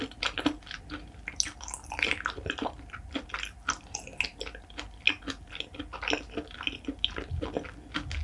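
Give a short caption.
Close-miked wet chewing and lip smacking of soft raw seafood: a dense run of quick moist clicks and squishes.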